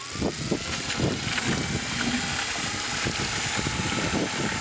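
Series-wound DC electric motor driving a hydraulic pump at 24 volts. It starts with a whine that rises over about the first second, then runs steadily with a churning rumble as the pump moves water. Water from the hose splashes into a plastic bucket.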